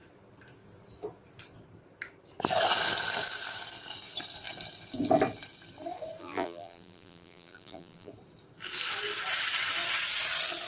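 Hot oil tempering of mustard seeds, lentils and curry leaves poured into a pot of soup: a sudden loud sizzling hiss about two and a half seconds in that dies away, then a second burst of sizzling near the end. Before the first hiss there are a few light clicks.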